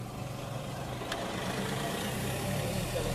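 A motor vehicle's engine running on the road, faint at first and growing gradually louder toward the end.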